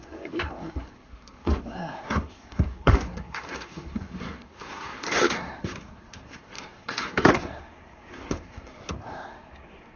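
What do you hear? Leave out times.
Water splashing and dripping as a sunken bicycle and its chain are hauled out of a lake on a magnet-fishing rope, with irregular knocks and clanks of wet metal and rope on the dock boards.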